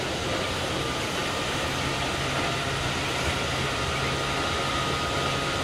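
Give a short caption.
Keikyu 2100 series electric train with Toyo IGBT VVVF inverter drive running along the line, heard from inside the car: a steady rolling rumble of wheels on rail with a few sharp knocks from rail joints or points.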